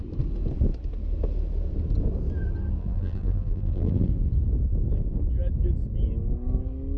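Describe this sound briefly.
A steady low rumble.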